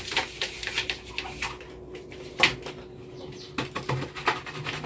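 Dry calabash gourd being handled: irregular light taps, knocks and clicks as it is turned over and a strap is tied around it, with one sharper knock about halfway through.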